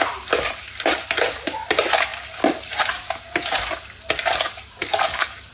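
Raw goat liver pieces being mixed by hand with spices in a plastic bowl: a string of soft, wet, irregular strokes, about two a second.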